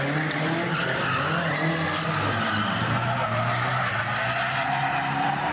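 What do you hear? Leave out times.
Drifting cars, the SR20-engined Mk2 Ford Escort among them: the engine revs keep rising and falling over steady tyre squeal as the cars slide round on the tarmac.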